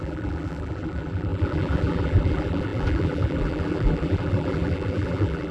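Gas furnace running its startup sequence with the hot-surface igniter glowing: a steady low motor hum and rumble, most likely the draft inducer motor, growing a little louder about one and a half seconds in.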